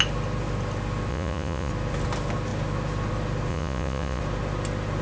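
A steady low mechanical hum, with a few faint light clicks now and then.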